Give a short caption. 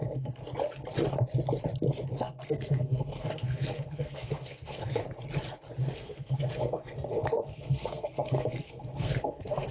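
Muffled, irregular knocking and rumbling from a mounted camera jolting as it travels over rough grass.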